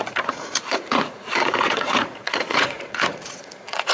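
Irregular series of short clicks and taps from hands working a frame-mounted e-bike battery pack and its lock key: hard plastic and metal knocking in the mount.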